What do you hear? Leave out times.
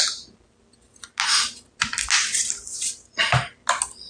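Typing on a laptop keyboard: irregular key taps and clicks, with a few heavier strokes.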